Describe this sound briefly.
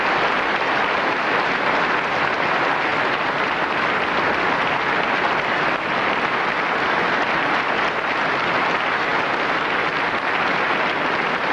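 Audience applauding steadily and without pause, a dense even clatter of many hands clapping.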